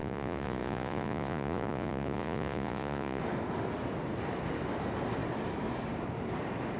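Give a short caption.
New York City subway train moving through the underground station: a loud, steady rumble of steel wheels on the rails with some clickety-clack.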